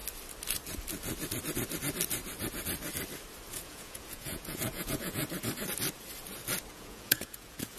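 Hand tool cutting into the end of a wooden pole: fast, rasping scrape strokes in two bursts, the second one shorter. A single sharp click comes near the end.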